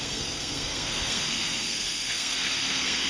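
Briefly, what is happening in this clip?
Belanger Saber SL2 automatic car wash spraying water over a car: a steady hiss of spray on the bodywork.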